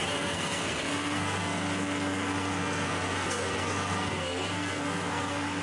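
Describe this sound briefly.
Car crusher-shredder running steadily with a low mechanical hum as its hydraulic lid presses a car down into the hopper.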